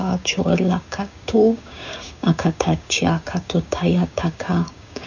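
A voice in soft, half-whispered delivery, uttering strings of made-up syllables: channelled 'light language', with a short pause about halfway through.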